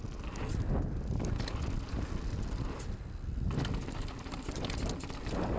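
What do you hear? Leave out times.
Mountain bike descending a dirt and gravel trail: wind buffeting the microphone over tyre rumble on the loose surface, with many small clicks and rattles from the bike over bumps.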